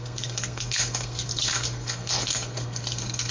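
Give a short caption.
Panini Mosaic trading-card pack wrappers being torn open and crinkled, with cards being handled.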